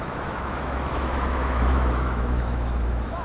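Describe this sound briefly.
Road traffic on a busy city avenue.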